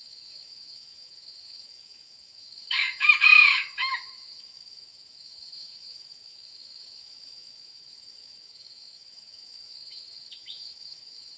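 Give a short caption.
Red junglefowl rooster crowing.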